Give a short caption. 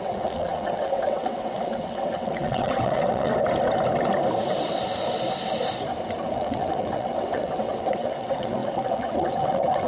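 Scuba regulator breathing heard underwater.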